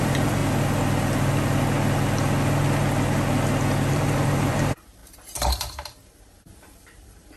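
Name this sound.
deep frying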